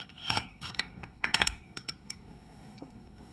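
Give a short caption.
Scattered metal clicks and clinks of a hand driver and screws as a chainsaw cylinder is tightened down onto its crankcase.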